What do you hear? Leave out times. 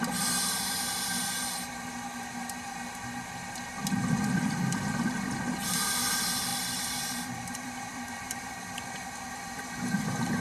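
A scuba diver breathing through a regulator underwater: the low rumble of exhaled bubbles.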